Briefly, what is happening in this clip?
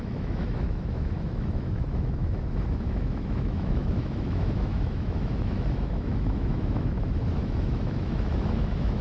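Wind buffeting the microphone.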